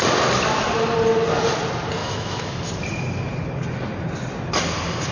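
Badminton racket striking a shuttlecock with a sharp crack that rings on in a large hall, then a lull with faint distant voices, and another sharp hit near the end.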